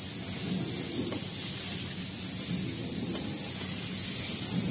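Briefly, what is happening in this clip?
Tomato sauce sachet packing machine running, a steady high hiss over a low hum.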